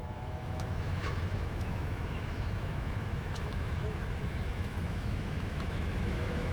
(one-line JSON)
{"title": "Chenggong Rd., Miaoli City - the train runs through", "date": "2017-03-22 16:53:00", "description": "The train runs through, Next to the tracks, Bird sound, Traffic sound\nZoom H2n MS+XY +Spatial audio", "latitude": "24.56", "longitude": "120.82", "altitude": "53", "timezone": "Asia/Taipei"}